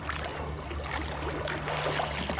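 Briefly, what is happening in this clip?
Lake water splashing and sloshing as a person wades in and swims.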